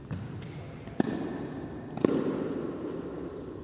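Tennis ball struck by a racket at the net on an indoor hard court: a faint pop early on, then two sharp pops about a second apart, each with a short echo in the hall.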